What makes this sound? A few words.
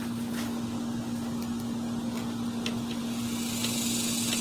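hum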